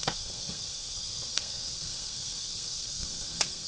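Steady high-pitched chorus of insects, with a few sharp clicks over it.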